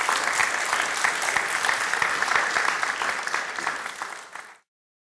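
Audience applauding, a dense stretch of many hands clapping that tapers slightly and then cuts off suddenly about four and a half seconds in.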